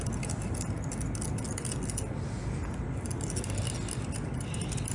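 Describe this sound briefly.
Small spoon stirring a powder-and-water candy mix in a small glass cup: faint, rapid ticking and scraping against the glass.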